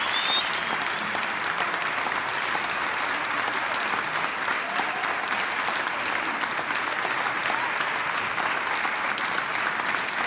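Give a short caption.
Audience applauding: steady, dense hand clapping that keeps an even level throughout.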